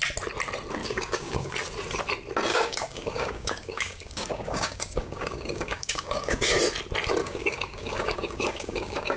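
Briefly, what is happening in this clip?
A wooden spoon scraping and knocking against a large pan as the leftover noodles are gathered up, making irregular clicks and scrapes.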